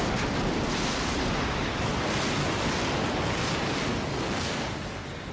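Tower block collapsing in an explosive demolition: a loud, continuous rumble of falling concrete and debris that eases off slightly near the end.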